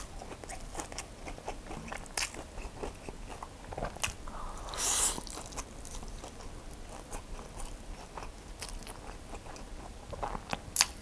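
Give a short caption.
Close-miked eating of crispy fried chicken and noodles: crunchy bites and chewing.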